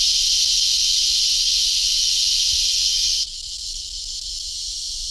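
Steady high-pitched chirring of an insect chorus, which drops to a lower level about three and a half seconds in.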